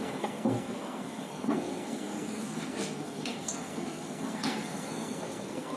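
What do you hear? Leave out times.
Hot oil sizzling steadily in a steel kadai around a test drop of batter, showing the oil is hot enough for frying. A slotted steel spatula clinks against the pan several times.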